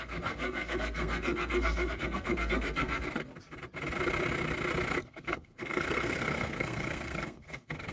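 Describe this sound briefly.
Small fold-out saw blade of an orange Mikov Praktik pocket knife rasping back and forth through a round wooden stick held in a vise.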